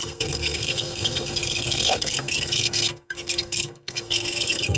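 A hand screwdriver turning a small screw into a plastic housing: a dense run of small ticks and scratchy clicks over a faint steady hum, cutting out briefly twice in the second half.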